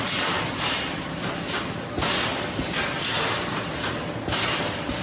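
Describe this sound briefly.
Automatic wire mesh panel welding machine running its welding cycle.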